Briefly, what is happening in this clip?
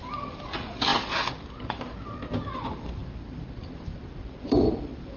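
Handling of a welding cable with a copper lug being set into a heavy-gauge crimper.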